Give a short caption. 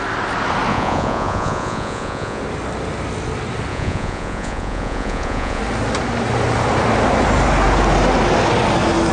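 Three-axle intercity coach driving past close by.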